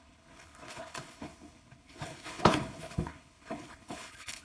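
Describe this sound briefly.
Light handling noises: soft rustles.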